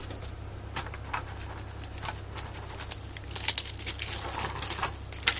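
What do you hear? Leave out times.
Clear plastic blister packaging and a small plastic bag being handled: irregular clicks and taps.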